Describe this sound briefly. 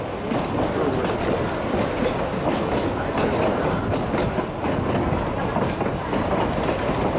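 Narrow-gauge passenger train running along the track, heard from aboard: a steady, loud rumble and clatter of wheels on the rails.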